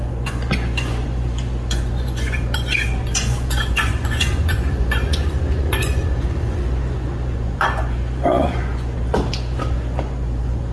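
A metal spoon and chopsticks clinking and scraping against stainless-steel bowls as rice is scooped from a small steel bowl and stirred into a large steel bowl. The light clicks run throughout, with a few sharper knocks near the end.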